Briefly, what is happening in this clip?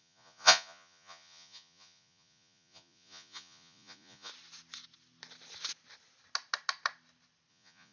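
Plastic clicks and scrapes of a DVD being pried out of its case and pressed onto the spindle of a portable DVD player.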